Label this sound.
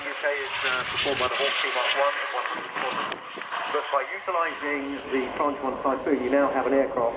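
jet aircraft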